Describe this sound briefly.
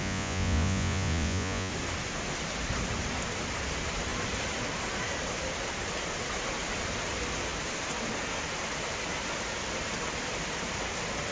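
Steady rain falling.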